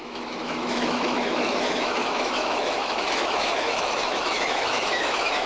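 Tram rolling along its rails: a steady rumble and rattle of wheels on track, swelling over the first second.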